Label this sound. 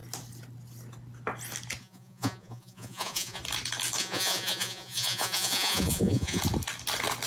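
card pack wrapper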